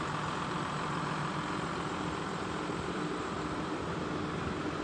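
New Holland TM140 tractor's six-cylinder diesel engine idling steadily.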